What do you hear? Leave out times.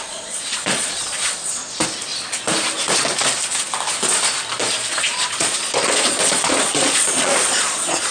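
Scuffle of two men sparring.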